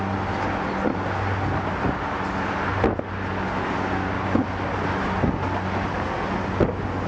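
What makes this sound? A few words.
fireworks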